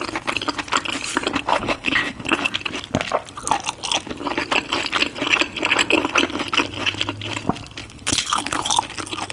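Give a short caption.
Close-miked eating sounds: wet chewing and mouth clicks from a mouthful of seafood boil drenched in thick sauce, going on irregularly throughout.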